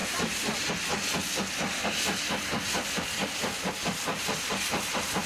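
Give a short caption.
Steam locomotive working hard on a steep grade, its exhaust beating fast and evenly with hiss of steam.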